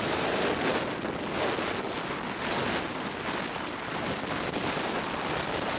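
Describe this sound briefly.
Steady rush of wind and road noise from a car travelling at highway speed, with wind on the microphone.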